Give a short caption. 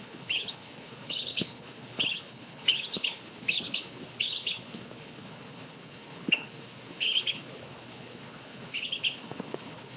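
A duckling peeping.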